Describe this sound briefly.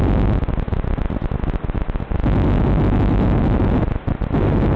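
FPV racing quadcopter's motors and propellers, heard through the onboard microphone over the analog video link: a loud, distorted, steady buzz that dips briefly a few times as the throttle changes.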